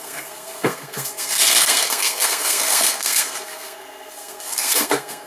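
Cardboard shoebox knocked down onto a wooden table and its lid lifted off, then tissue paper crackling and rustling for a couple of seconds as a shoe is pulled out, with a last short rustle and knock near the end.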